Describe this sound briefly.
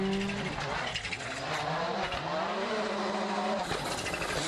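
Rally car engines at full throttle on gravel stages, one car after another. Each engine note climbs and drops repeatedly as the cars shift gears and pass by.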